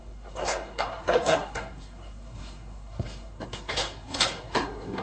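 A person moving about beside the tractor: rustling of clothing and a scatter of light knocks and clunks, in two busy stretches with a short lull between.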